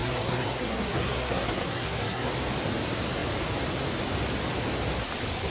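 Steady, even outdoor rushing noise with a few faint, very brief high chirps.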